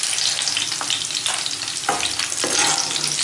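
Brinjal slices and dried red chillies sizzling and crackling in hot oil in a wok, with a steel slotted spoon scraping and clinking against the pan now and then as the pieces are lifted out.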